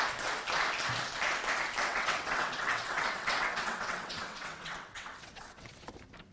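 Audience applauding, a dense patter of hand clapping that holds for about five seconds and then dies away.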